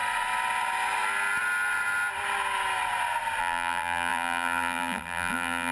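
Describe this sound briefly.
Onboard sound of a Global GT Light sports-prototype race car's engine at racing speed.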